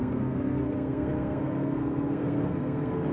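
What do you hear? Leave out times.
Four-cylinder 2.0-litre turbodiesel car engine under full-throttle acceleration from standstill. The pitch climbs steadily in each gear and drops sharply at each upshift, several times over.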